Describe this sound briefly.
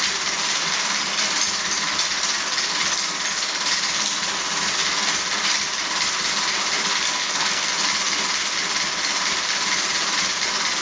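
35 mm film projector running steadily, a continuous mechanical noise with a strong hiss and a faint steady tone.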